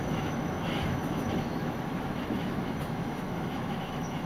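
Siemens ULF B low-floor tram running, heard from inside the car: a steady rumble of wheels and drive with a faint high whine. It grows gradually quieter as the tram slows.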